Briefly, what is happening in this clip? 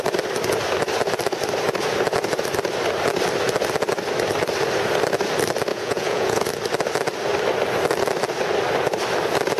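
Fireworks display: dense, continuous crackling and banging of aerial shells.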